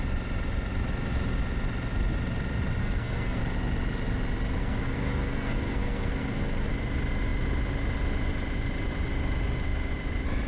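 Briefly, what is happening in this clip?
Suzuki V-Strom 1000 V-twin engine running at road speed, with wind rushing over the helmet microphone.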